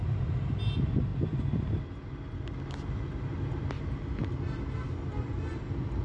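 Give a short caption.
Road noise heard from inside a moving car: a steady low rumble of engine and tyres in city traffic.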